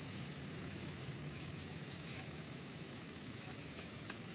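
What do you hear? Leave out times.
Insect trilling in one unbroken, steady high-pitched tone, over faint outdoor background noise.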